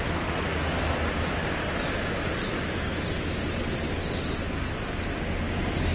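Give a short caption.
Brushless electric motor of a Kyosho Scorpion XXL RC buggy, driven by a VESC on 6S, whining up and down in pitch as the car accelerates and slows.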